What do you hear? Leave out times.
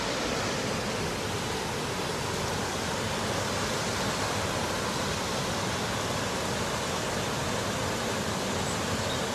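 Waterfall cascading over rock ledges into a pool.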